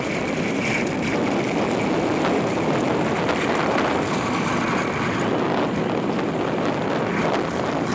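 Small fishing boat's motor running steadily under way, with water rushing along the hull and wind buffeting the microphone.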